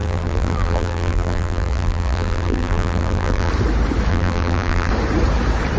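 A vehicle wading through a shallow river crossing: water swishing and splashing around the wheels over a steady low rumble, with some wind buffeting the microphone.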